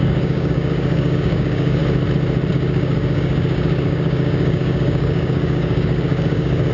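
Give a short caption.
North American Harvard II's Pratt & Whitney R-1340 Wasp radial engine and propeller running steadily in flight at an unchanging pitch, heard from inside the cockpit with a steady rush of air.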